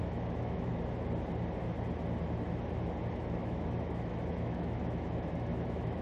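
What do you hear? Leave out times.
Steady background noise: a low hum under an even hiss, with no distinct events.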